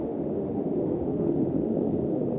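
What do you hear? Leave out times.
Distant jet engine noise from the Blue Angels' formation of six F/A-18 Super Hornets, a steady low rumble that grows gradually louder.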